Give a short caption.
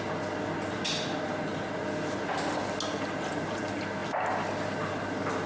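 Electric potter's wheel running with a steady hum, under a few short wet splashes and drips as a hand dips a sponge in a water tub and brings it over the spinning clay bowl.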